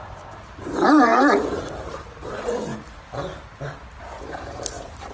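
A Great Dane talking: a loud, warbling moan whose pitch wavers up and down, about half a second in, followed by shorter, quieter grumbles and growly sounds.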